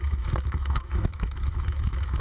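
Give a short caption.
Steady low rumble of wind and vibration on an action camera moving fast down a rough dirt forest trail, with frequent short knocks and rattles from the bumps.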